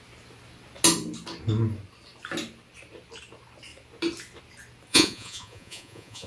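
Metal spoons clinking and scraping against ceramic bowls as bibimbap is mixed and scooped, with a few sharp clinks, the loudest about four and a half seconds in.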